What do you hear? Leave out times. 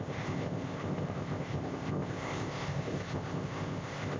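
Passenger express train running: a steady rumble of coach wheels on the rails with a low hum underneath.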